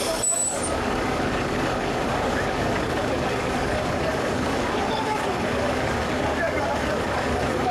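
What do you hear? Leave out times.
A mix of several voices talking over running vehicle engines in a street.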